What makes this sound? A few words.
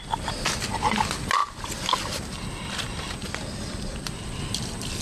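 clicks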